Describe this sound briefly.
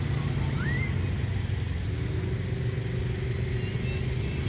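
Side-by-side UTV engines running steadily at low speed, a dense low engine drone with a few engine tones shifting in pitch.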